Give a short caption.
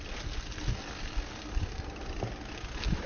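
Mountain bike rolling down a dirt trail strewn with dry leaves: tyres running over leaf litter and the bike rattling, with scattered knocks as it goes over bumps.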